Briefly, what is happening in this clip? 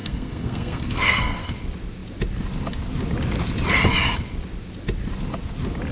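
Wind buffeting the microphone in a steady low rumble.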